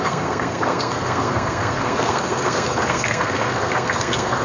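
Hot oil sizzling steadily as a methi puri deep-fries in a kadai, with a few light clicks.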